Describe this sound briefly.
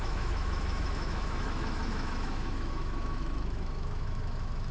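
Small motorboat's engine running steadily, a loud low drone.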